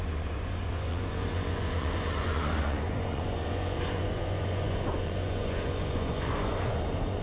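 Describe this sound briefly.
Motorbike engine running steadily on the move, with wind buffeting the camera microphone.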